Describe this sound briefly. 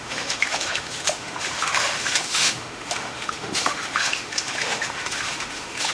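A steady hiss with a faint hum.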